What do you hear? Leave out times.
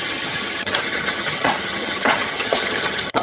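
Instant ramen noodles boiling in an aluminium pot, a soft steady bubbling hiss with a few sharp clicks of metal chopsticks against the pot.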